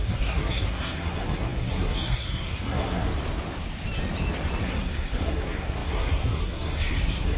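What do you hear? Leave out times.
Strong wind buffeting the microphone, with gulls calling over it: many short calls scattered throughout.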